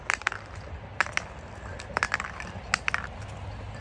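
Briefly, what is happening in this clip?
Liquid-filled plastic and glass bottles tumbling down concrete steps: a long run of irregular knocks, clinks and crackles as they bounce from step to step, with bottles bursting and breaking on impact. The sound changes abruptly several times as one bottle drop gives way to the next.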